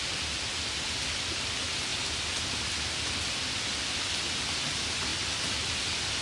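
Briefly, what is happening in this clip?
Light rain falling steadily: an even hiss of many drops, with a few faint single drop ticks now and then.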